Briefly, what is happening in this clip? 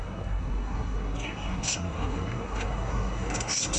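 Budgerigars chirping and chattering in short, high, scattered calls.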